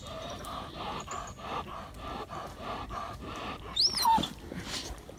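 A dog whining in a run of short, uneven calls, with one sharp high yelp sliding down in pitch about four seconds in.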